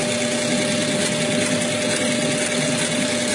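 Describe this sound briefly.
ZSK computerised embroidery machine with a pearl-attaching device running: a fast, steady mechanical chatter of needle strokes over a steady hum.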